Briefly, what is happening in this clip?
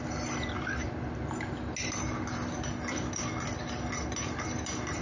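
Steel spoon stirring cornflour slurry in a ceramic mug, clinking against the sides in irregular taps.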